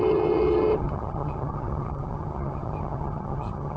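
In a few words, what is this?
car horn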